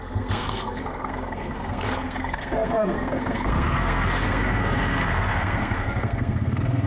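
A vehicle engine running close by: it comes in suddenly and louder about three and a half seconds in, then settles into a fast, even low chugging near the end. Brief voices are heard over it.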